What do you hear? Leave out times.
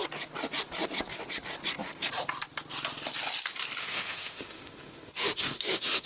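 Hand saw cutting through a tree branch in quick, even back-and-forth strokes.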